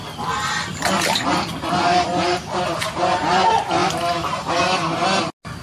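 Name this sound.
poultry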